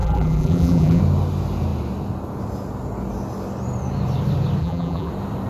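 2006 Range Rover Sport Supercharged's supercharged V8 running through an exhaust with the number 7 resonator deleted. It is revved lightly about a second in and again about four seconds in, dropping back to idle between. Faint bird chirps are heard over it.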